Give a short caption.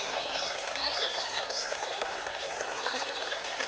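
Small rocky forest stream pouring over a boulder in a steady rush of water.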